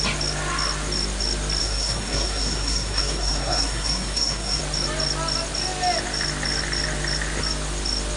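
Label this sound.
cricket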